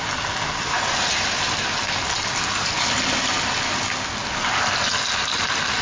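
Moong dal and potato pakoda batter deep-frying in hot oil, just dropped in: a steady sizzle with crackle that swells about a second in and again around four to five seconds in.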